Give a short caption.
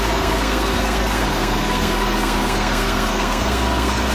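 Nishikawa single-cylinder diesel engine running steadily at a constant speed, driving a rice mill that is hulling grain.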